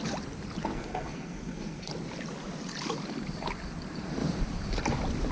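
Light knocks and clicks of gear being handled in a canoe, scattered and irregular, the loudest a knock shortly before the end.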